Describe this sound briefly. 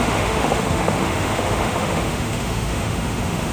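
MD Helicopters MD 530F hovering: the steady sound of its turboshaft engine and five-blade main rotor.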